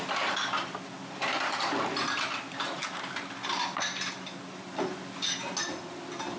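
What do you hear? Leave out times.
Live abalone being shucked: shells knocking and clinking against each other and a cutting board, and a thin metal blade scraping along the shell, in irregular knocks and scrapes.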